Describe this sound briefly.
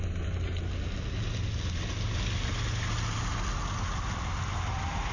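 A Honda Insight hybrid driving up and past on asphalt with plastic lunch trays under its rear tyres. A broad hiss swells as it nears and is loudest as it passes.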